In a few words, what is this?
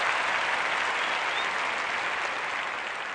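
applause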